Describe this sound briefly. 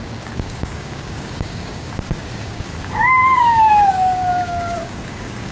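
Steady rain falling on a wet patio, with a toddler's high vocal calls that fall in pitch: a short one.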